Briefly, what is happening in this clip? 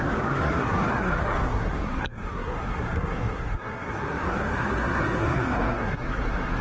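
Water falling and splashing from a waterfall into a pool, a loud, steady rush of noise heard close to the camera.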